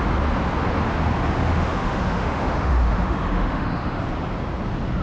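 Street traffic running past: a steady low rumble with a hiss of tyres.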